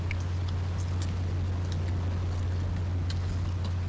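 A loud, steady low hum, like a motor running without change, with a few faint short clicks over it.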